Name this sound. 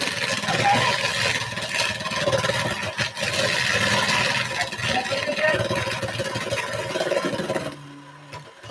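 stand mixer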